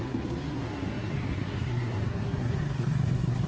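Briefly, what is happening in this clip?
Low, steady rumble of an Airbus A320-216's jet engines after it has flown over, mixed with road traffic.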